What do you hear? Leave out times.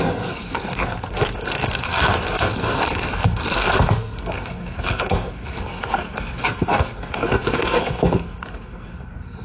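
Handling noise from scale model kit parts and packaging.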